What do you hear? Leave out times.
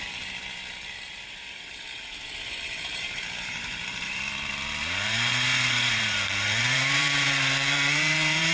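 Two-stroke chainsaw cutting into the base of an oak trunk, its engine pitch repeatedly dipping and recovering as the chain bites under load.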